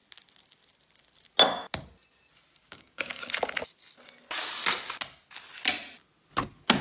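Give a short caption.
Close-up kitchen sounds in quick succession.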